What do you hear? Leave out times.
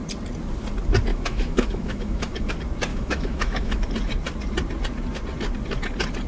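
Close-miked eating of gimbap: chewing with many small wet mouth clicks, with chopsticks and the aluminium foil under the rolls rustling now and then, over a low steady hum.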